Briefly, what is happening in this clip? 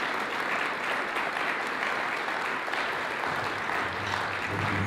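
Audience applauding.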